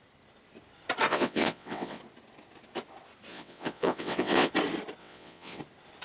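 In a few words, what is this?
handsaw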